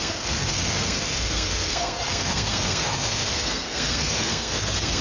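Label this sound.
paint roller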